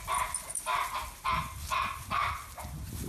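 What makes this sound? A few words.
dog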